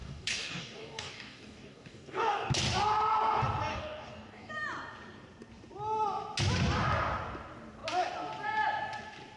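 Kendo fighters yelling kiai, drawn-out high-pitched shouts of about a second each, mixed with sharp stamps of the foot on the wooden floor and clacks of bamboo shinai. The loudest stamp-and-yell attacks come about two and a half and six seconds in.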